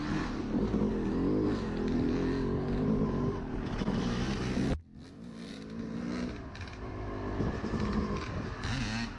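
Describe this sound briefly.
Yamaha YZ250 two-stroke dirt bike engine revving up and down repeatedly while riding a trail.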